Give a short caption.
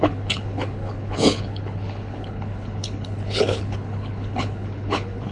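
A person chewing and crunching food eaten by hand, close to the microphone.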